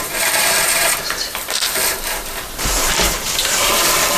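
A thin cord being pulled and wound around thin metal rods, rubbing and scraping against them in several short rustling strokes.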